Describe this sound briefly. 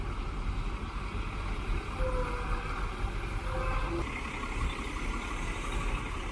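Heavy six-wheeled military cargo truck's diesel engine running steadily as the truck drives slowly.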